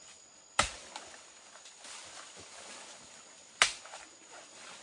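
Two sharp chopping blows, about three seconds apart, with quieter knocks and rustling between them. A steady high-pitched insect tone runs underneath.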